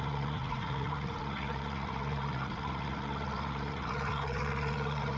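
Zetor 7211 tractor's four-cylinder diesel engine running steadily under way through its square enamelled exhaust, heard close to the exhaust. It gets a little louder about two-thirds of the way through.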